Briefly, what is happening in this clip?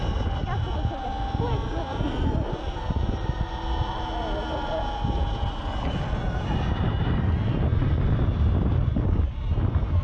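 Heavy wind buffeting on the microphone of a moving electric dirt bike, a low, unsteady rumble that continues throughout. Faint voice-like sounds run underneath.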